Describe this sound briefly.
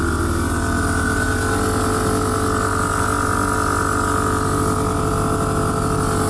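12-volt air-suspension compressor running continuously, a steady mechanical hum with a fast, even pulsing.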